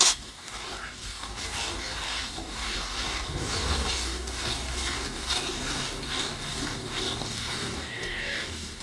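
Cow mooing, one long low call lasting several seconds from about a third of the way in. Underneath it milk squirts into a metal bucket in a steady rhythm of strokes as the cow is milked by hand, with a sharp knock just after the start.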